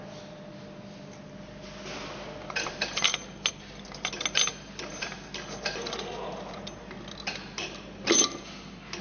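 Metal clicks and clinks of hand assembly as an aluminium cylinder head is lowered over guide studs onto an engine block, over the steady hum of a factory hall. The clicks come thick from about two and a half seconds in, with one louder knock about eight seconds in.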